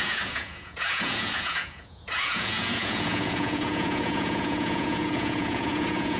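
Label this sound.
ATV engine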